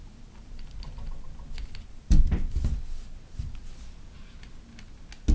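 Light clicks and taps of hands handling a small metal magnet and slime on a wooden table, with two dull thumps about two and five seconds in.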